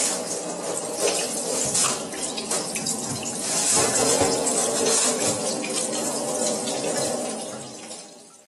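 Kitchen tap running onto a raw whole chicken as it is rinsed by hand over a bowl in a stainless-steel sink, with irregular splashing as the bird is turned under the stream. The sound fades out near the end.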